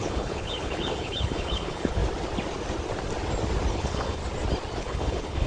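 Footsteps crunching along a gravel forest path over a low rumble, with a bird calling four quick, evenly spaced notes about half a second in.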